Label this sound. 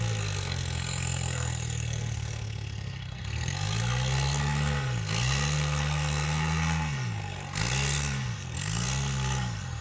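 engine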